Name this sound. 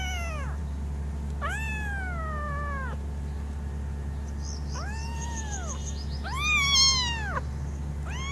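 kitten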